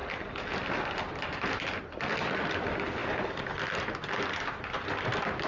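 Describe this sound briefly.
Clear plastic wrapping crinkling and rustling as a boxed radio receiver is handled and lifted out of its cardboard box, with a few soft thumps.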